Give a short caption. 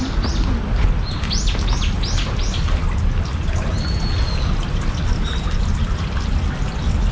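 A small bird calling in short, high chirps.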